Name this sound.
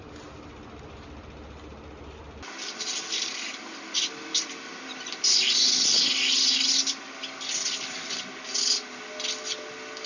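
hose spray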